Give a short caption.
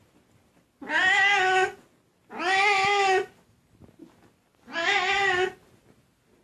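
Oriental cat meowing loudly.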